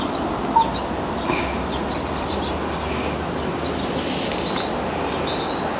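Small birds chirping faintly, with short high chirps scattered throughout over a steady background hiss, and one brief louder blip about half a second in.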